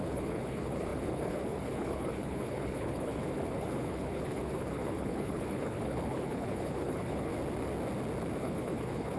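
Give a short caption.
Open-cockpit Waco biplane in flight: engine and propeller running steadily, mixed with wind rushing over the outside-mounted microphone.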